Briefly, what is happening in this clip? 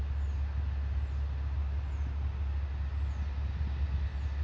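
Steady low rumble and hiss of outdoor background noise.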